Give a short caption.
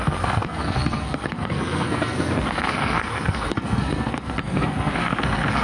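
Fireworks display going off: a dense, continuous crackle of many small bangs and pops from aerial shells bursting.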